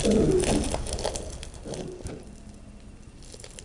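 Wrapper of a compressed dirt pellet crinkling and tearing as it is ripped and cut open. It is loudest in the first two seconds, then goes on as fainter rustling.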